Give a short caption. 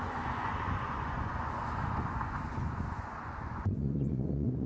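Outdoor ambience: wind rumbling on the microphone throughout.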